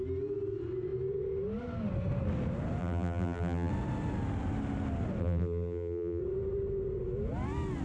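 Brushless motors and propellers of an FPV quadcopter whining, the pitch sliding down and up with the throttle, with quick rising-and-falling swoops near the end. A low rush of wind runs underneath.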